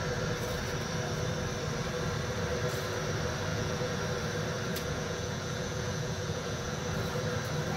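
Steady background hiss and low rumble with a faint constant hum, and a couple of faint clicks.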